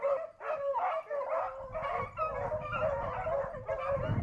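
A pack of beagles baying and yelping in chorus, many voices overlapping, as the hounds run a rabbit's track. A low rumble joins about two seconds in and grows louder near the end.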